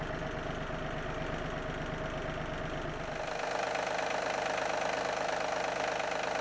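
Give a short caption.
Yanmar US330 tractor's diesel engine idling steadily.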